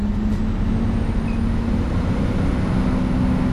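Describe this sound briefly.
Inside a 2004 Gillig Advantage transit bus: the engine idles steadily while the bus stands.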